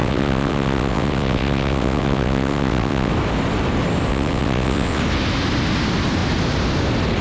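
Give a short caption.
Weight-shift ultralight trike's engine and pusher propeller running steadily, mixed with heavy wind rush on the wing-mounted microphone.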